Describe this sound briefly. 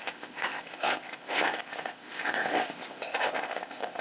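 A cardboard toy box with a plastic window being handled and opened by hand.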